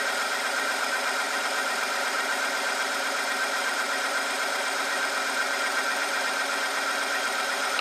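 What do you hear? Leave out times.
Oil-film friction-testing machine running under load. Its electric motor spins a ring through the oil against a steel sample pressed on by the weighted lever arm, giving a steady, unchanging high whine.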